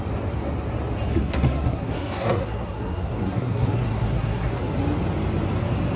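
A rear-loader garbage truck's engine running low and steady as it pulls away down the street. A few sharp knocks come between one and one and a half seconds in, followed by a brief hiss.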